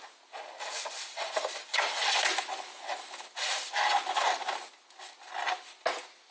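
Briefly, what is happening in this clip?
A sheet of paper being rolled and rubbed by hand around a cylinder on a workbench to form a tube: a run of rustling, scraping strokes.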